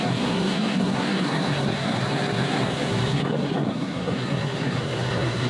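Light single-engine aircraft's engine and propeller running steadily, heard inside the cockpit as a low hum under a dense hiss, dipping slightly for a moment about three seconds in.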